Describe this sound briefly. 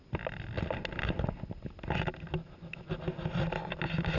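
Rustling and crinkling with many sharp knocks and clicks.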